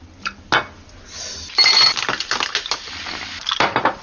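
Ice cubes clinking against a glass tumbler: a few sharp separate clinks, a short rattle about two seconds in, and two more clinks near the end.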